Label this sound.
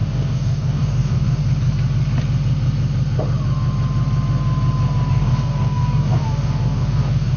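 truck engine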